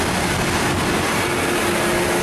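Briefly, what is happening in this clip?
Class 158 diesel multiple unit's underfloor diesel engines working under power as the train pulls along the platform, a steady engine drone with wheel and rail rumble as the carriages pass.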